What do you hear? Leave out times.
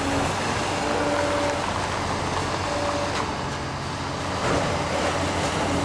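Liebherr 946 excavator running and working under load: a steady low diesel drone with a whine that comes and goes, and occasional knocks.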